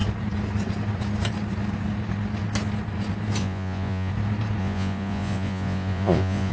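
Thin laser-cut wooden bunting flags and jute twine being handled and threaded, giving a few faint light ticks and a single soft knock about six seconds in, over a steady low hum.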